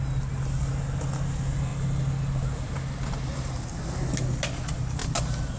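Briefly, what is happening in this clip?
Skatepark sounds: skateboard wheels rolling on concrete and scattered sharp clacks of boards popping and landing.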